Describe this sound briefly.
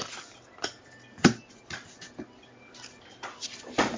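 Baseball trading cards handled by hand: a string of light rustles and clicks as cards slide and flick against each other.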